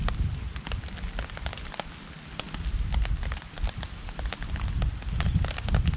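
Campfire crackling and rain falling on a tarp: many sharp, irregular clicks and pops, over a low rumble of wind gusts on the microphone that swells and fades.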